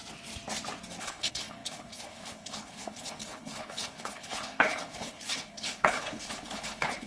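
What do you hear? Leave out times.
Stone pestle grinding green chiltepín chiles, garlic and salt in a molcajete (stone mortar): a continuous gritty scraping and crushing, with a handful of sharper stone-on-stone knocks.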